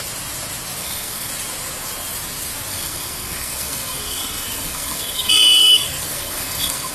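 Heavy rain pouring down on a street in a steady hiss, with a short vehicle horn honk about five seconds in.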